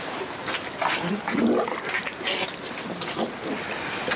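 Elephant being hand-fed from a plastic bag, its trunk snuffling and the plastic crinkling in a string of short crackles, with a few short low sounds about a second in.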